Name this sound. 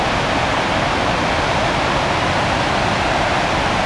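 river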